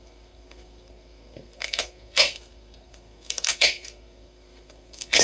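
Kitchen shears snipping through raw quail bone and flesh, splitting the bird: sharp crunching snips in several bursts, starting about one and a half seconds in.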